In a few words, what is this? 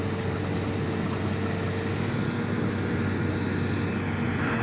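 motor grader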